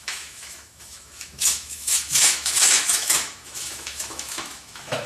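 Curvahedra paper puzzle pieces rustling and crackling as they are handled and hooked together, with a run of louder crackly bursts about two to three seconds in.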